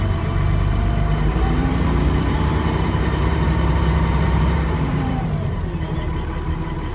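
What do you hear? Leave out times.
Dennis Trident 2 double-decker bus's diesel engine, heard from inside the passenger saloon.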